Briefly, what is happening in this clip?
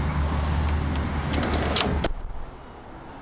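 Jeep driving: steady engine and road noise with scattered knocks and rattles.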